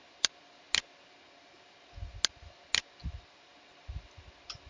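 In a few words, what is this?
keyboard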